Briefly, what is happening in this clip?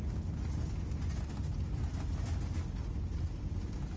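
Airliner cabin noise on final approach: a steady engine and airflow rush with a faint hum.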